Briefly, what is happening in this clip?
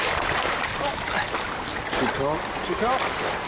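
Shallow pond water splashing and sloshing as a seine net is hauled in and fish are scooped out with landing nets, with many sharp splashes over a steady wash of water.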